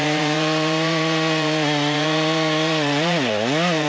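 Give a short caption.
Husqvarna gas chainsaw cutting through a large log, its engine pitch dipping and rising again and again as the chain bites and the saw works under load.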